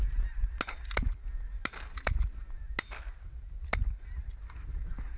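Shotguns firing about six quick shots over three seconds at a flock of geese, which keep honking in the background throughout. The shots come in pairs, about half a second apart. A burst of rustling as the hunters rise comes just before the first shot.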